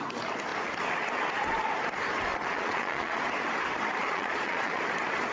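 A congregation applauding: steady, dense clapping.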